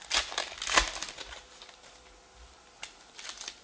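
Trading-card pack being handled and opened: a few quick crinkles and rustles of the wrapper and cards in the first second, then fainter scattered rustles about three seconds in.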